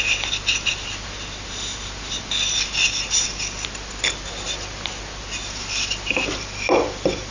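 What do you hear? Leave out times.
Light rubbing and scraping of pine workpieces handled on a wooden workbench.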